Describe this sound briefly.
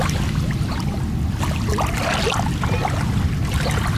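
Small lake waves washing on a pebble shore, a steady low rumble under them, with scattered short bird calls over the water, some falling in pitch.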